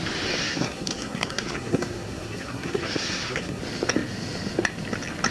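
Close-up chewing of a hot pepper: irregular wet clicks and crunches, with a few short hisses.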